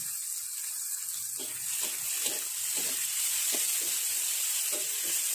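Julienned carrot and green beans sizzling in a hot wok with a steady hiss. From about one and a half seconds in, a metal spatula stirs and scrapes them against the wok, about two strokes a second.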